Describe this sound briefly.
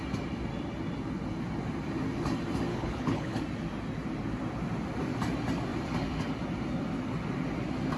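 Double-deck passenger train rolling along an underground station platform.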